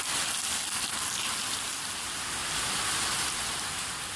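Rain falling steadily on wet ground: an even hiss of many drops that eases off near the end.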